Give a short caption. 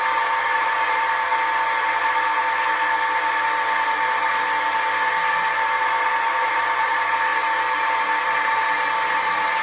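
Record CL1 three-speed wood lathe running steadily at speed, a steady motor whine with several fixed tones over a low hum, spinning a teak knob blank in its chuck.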